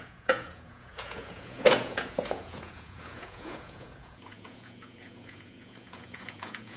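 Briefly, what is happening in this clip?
Light clicks and rattles of a plastic motorcycle body panel and its small metal screws being handled and fitted by hand.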